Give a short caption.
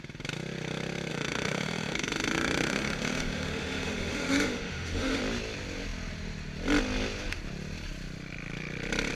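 Dirt bike engine being ridden, revving up and easing off with the throttle over rough ground.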